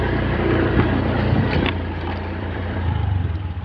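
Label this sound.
motorcycle engine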